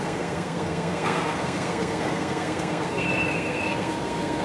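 Steady drone of a moored car ferry's engines running at the pier. About three seconds in there is a short high tone.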